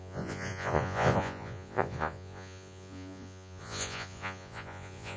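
Light clinks and knocks of small objects being handled, in two short clusters: one about half a second in, another about three and a half seconds in.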